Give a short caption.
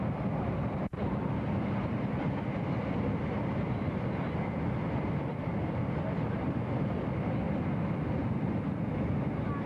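Steady rumble and hiss of a moving train heard from inside the carriage.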